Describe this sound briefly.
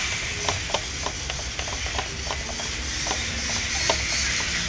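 Small electric motor and gearing of a 1/32-scale RC tractor truck running, heard as a steady crackling hiss with a low hum and many light, irregular ticks.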